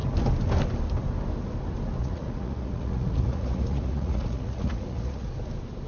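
Steady low road and engine rumble inside the cabin of a Toyota Isis minivan driving along a street.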